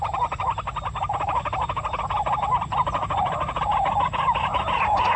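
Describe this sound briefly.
White-breasted waterhen calling.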